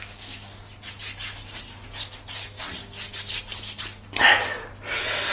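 Palms rubbing over a wet face: a soft, repeated scrubbing that is louder for a moment about four seconds in.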